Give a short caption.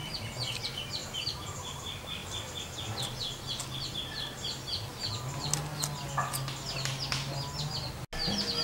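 Chickens clucking in a farmyard over a fast, continuous high-pitched chirping.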